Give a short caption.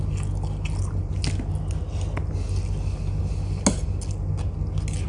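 Close-miked chewing of Maggi instant noodles, with a steel fork clicking and scraping on a steel plate in many small sharp clicks. A few louder clicks come later on. A steady low hum runs underneath.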